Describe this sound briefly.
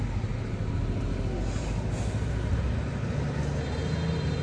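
Low, steady engine drone of a heavy motor vehicle.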